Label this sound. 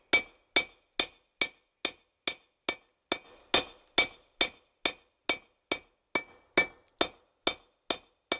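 hammer on anvil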